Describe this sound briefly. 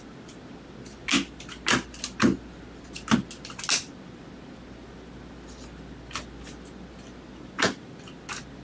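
A stack of baseball trading cards being thumbed through by hand, each card flicked off the stack with a sharp click.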